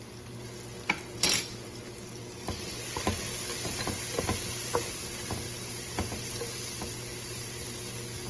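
Tomato, onion, garlic and ginger sizzling in oil in a stainless steel pot while ground curry powder and turmeric are stirred in with a wooden spatula, frying the spices into a masala. The spatula knocks and scrapes against the pot many times. There is a sharp clatter about one and a half seconds in, and the sizzle grows louder from about three seconds in.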